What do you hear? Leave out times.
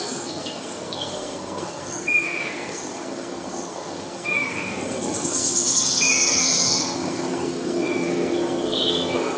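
Several songbirds singing.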